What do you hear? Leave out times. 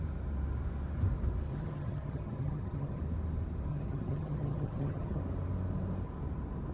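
Car driving on city streets heard from inside the cabin: a steady low rumble of engine and road.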